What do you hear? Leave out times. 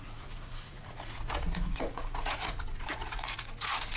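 Plastic and foil wrapping on trading-card boxes and packs being torn open and crinkled by hand, in irregular bursts of rustling.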